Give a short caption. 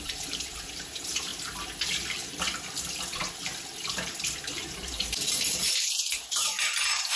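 Water running from a tap into a kitchen sink.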